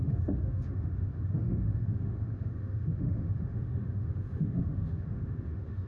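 Steady low rumble of a moving passenger train heard from inside the carriage, with a few brief knocks in it.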